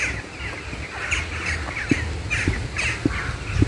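Crows cawing in a steady run of short, harsh calls, two or three a second.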